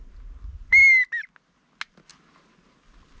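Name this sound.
duck call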